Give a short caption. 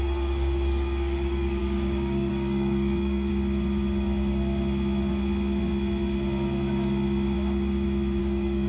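Skyfire SVM-2 CNC vertical mill cutting an aluminum block under flood coolant: a steady spindle hum.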